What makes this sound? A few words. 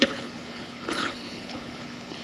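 fillet knife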